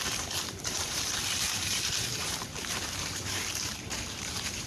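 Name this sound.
plastic wrap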